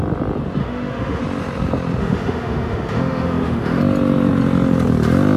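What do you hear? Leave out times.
Homemade 4x4 off-road go-kart's engine revving as it drives.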